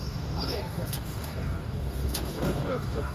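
A cleaver-style knife chopping fish on a cutting block, a sharp strike about once a second, over a steady low rumble and scattered voices.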